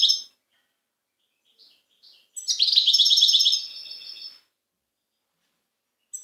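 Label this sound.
goldfinch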